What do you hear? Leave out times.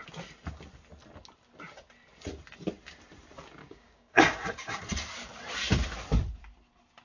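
A large corrugated cardboard shipping box being handled: rustling, creasing and flapping cardboard with scattered knocks and clicks.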